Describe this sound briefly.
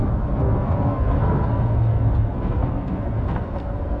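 Wind rush and road noise while riding an electric motorcycle.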